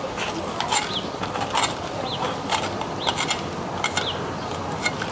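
Scattered light clicks and taps of a kitchen knife cutting the stem ends off Turkish pointed peppers, with a bird's short chirps falling in pitch about once a second.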